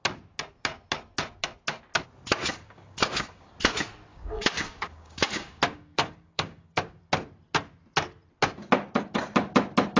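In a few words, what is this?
pneumatic stapler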